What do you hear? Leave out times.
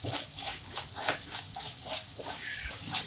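Spatula stirring and scraping a thick curd-and-masala paste around a non-stick kadhai: short, soft scrapes and squelches in quick, irregular succession as the masala is fried.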